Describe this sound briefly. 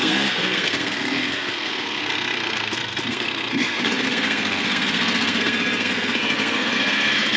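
KTM XC 300 TBI single-cylinder two-stroke dirt bike engine, revved up and down in short bursts of throttle as it is ridden slowly over rough, technical ground.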